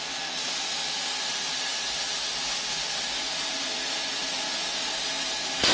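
Vacuum cleaner and booster blower running steadily, pulling the air out of a sealed aluminum tank. Near the end a balloon inside the tank bursts with a short loud bang, having swelled in the low pressure.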